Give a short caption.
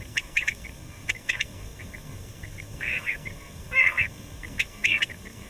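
Male common quail calling over and over: sharp, clipped notes in quick groups of two or three.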